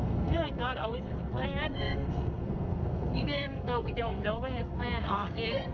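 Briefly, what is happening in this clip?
A woman talking inside a moving car, over the steady low hum of the car's engine and road noise.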